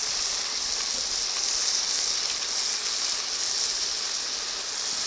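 Chicken pieces frying in oil in an iron kadai, sizzling steadily.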